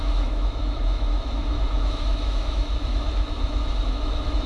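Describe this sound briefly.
Wind buffeting the microphone of a camera riding on a moving e-bike.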